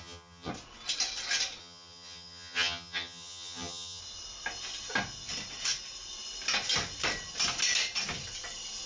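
Steel acrow prop being fitted and adjusted against a wall: irregular metallic clinks and clanks of the steel parts knocking together, coming in clusters and loudest in a run near the end.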